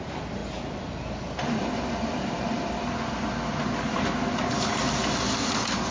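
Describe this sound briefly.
Xerox WorkCentre 3655 black-and-white laser copier making a back-to-back copy: a steady low machine hum.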